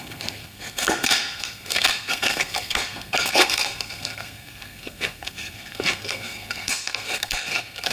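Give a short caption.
Cardboard blister card and clear plastic blister of a toy car package being handled and picked at by fingers: dense crinkling, scratching and clicking of plastic against card.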